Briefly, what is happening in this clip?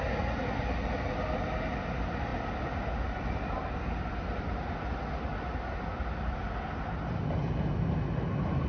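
DART Kinki Sharyo light rail trains running.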